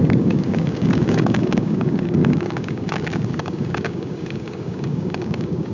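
Kite buggy's fat tyres rolling fast over a sand beach strewn with shells: a steady low rumble under a constant irregular crackle of sharp clicks as thousands of shells crunch under the wheels.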